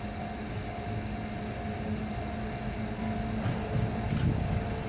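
Chichibu Railway Deki 102 electric locomotive approaching at low speed with its freight train: a steady hum with a few held tones over a low rumble, slowly getting louder, with a single soft knock near the end.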